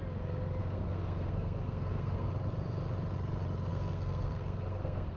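Motorcycle engine running steadily under way, with wind and road noise; the engine note drops off slightly about five seconds in.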